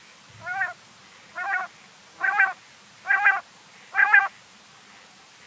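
Common quail calling: five short, wavering calls a little under a second apart, each louder than the one before.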